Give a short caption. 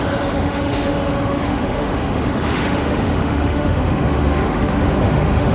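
Steady din of hot forging plant machinery around roller conveyors and a heating furnace.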